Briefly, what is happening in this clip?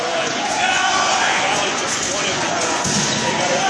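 Dodgeball game in a large gym: many players shouting calls to one another in a steady din, with dodgeballs bouncing and slapping on the hard floor, all echoing in the hall.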